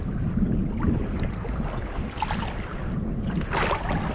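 Wind rumbling on the microphone while choppy sea slaps and splashes against a kayak's hull, with a few louder splashes, the strongest near the end.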